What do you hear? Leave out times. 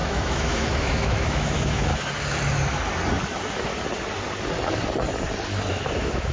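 Hong Kong double-decker electric tram running along its tracks, heard from the upper deck.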